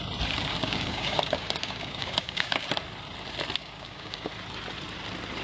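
Ford Ranger 2.2 diesel pickup's engine running at low revs as the truck creeps over felled bamboo, with many sharp crackles and snaps of dry bamboo and twigs breaking.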